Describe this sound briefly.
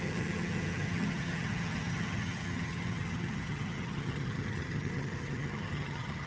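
SP-10 blueberry harvester running steadily at work.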